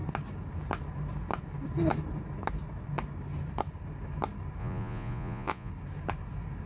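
Silicone pop-it fidget toy, its bubbles pushed in one at a time with a thin stick, giving about a dozen short, crisp pops at an even pace of a little under two a second.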